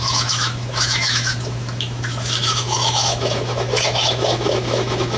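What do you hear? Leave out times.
Manual toothbrush scrubbing teeth, faint quick scratchy bristle strokes that keep going in an uneven rhythm.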